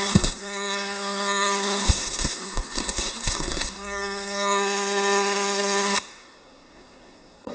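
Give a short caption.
Single-pulse MIG welding arc on aluminum with 0.035 in 4043 wire from a Yeswelder Firstess DP200: a steady buzzing from the high-frequency current pulsing, with scattered crackles of spatter.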